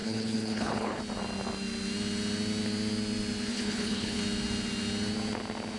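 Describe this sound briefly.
TBS Discovery quadcopter's electric motors and propellers buzzing steadily in flight, picked up close by the onboard camera, with a high whine on top.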